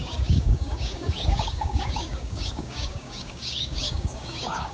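Swallows twittering: a rapid, continuous stream of short, high, falling chirps, several a second. A low rumble with a few dull thumps runs underneath.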